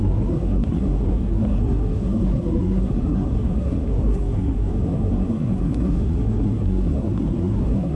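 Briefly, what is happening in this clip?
Jet airliner cabin noise on approach: the steady low rumble of the engines and airflow, heard from inside the cabin at a window seat over the wing. It runs loud and unchanging, with a faint steady whine above it.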